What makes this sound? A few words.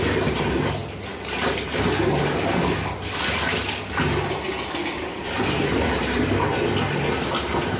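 pouring water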